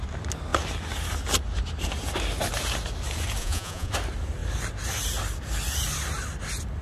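Fabric of an inflated air sleeping pad rubbing and crinkling under hands as it is gripped, bent and pressed, with scattered sharp crackles. The rubbing stops near the end, over a steady low rumble.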